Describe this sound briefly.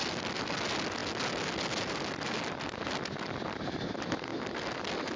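Strong wind buffeting the microphone in a steady loud rush, over the wash of storm waves breaking on a sandy beach.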